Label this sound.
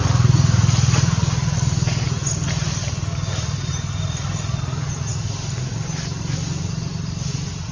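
ambience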